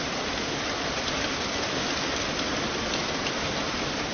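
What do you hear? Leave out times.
Heavy rain falling steadily: an even hiss with small drop impacts scattered through it.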